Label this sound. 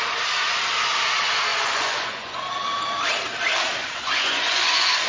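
RC car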